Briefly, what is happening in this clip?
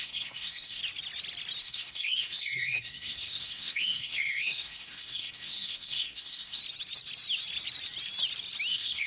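Bird-lure recording of a noisy mixed chorus of many wild birds, a dense steady chatter of chirps and tweets.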